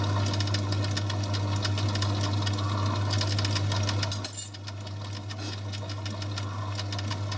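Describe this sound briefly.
Myford lathe running with a phosphor-bronze piston spinning on a live centre, while a hand file scrapes its edges to take the burrs off the corners.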